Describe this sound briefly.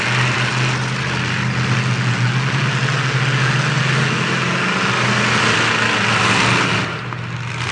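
Engines of several full-size demolition derby cars running loud and revving, rising and falling in pitch as the cars drive and push through the mud.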